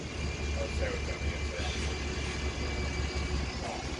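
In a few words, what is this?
bus engine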